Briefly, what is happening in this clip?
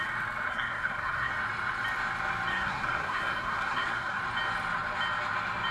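HO scale model train running slowly.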